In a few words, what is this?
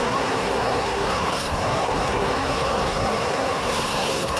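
table saw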